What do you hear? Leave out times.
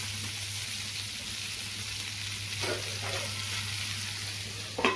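Potato chunks frying in hot mustard oil in a frying pan: a steady sizzle.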